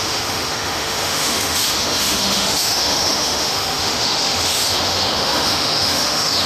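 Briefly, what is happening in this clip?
Outdoor ambience: a steady background hush with distant birds chirping, and a few short soft clicks and knocks scattered through it.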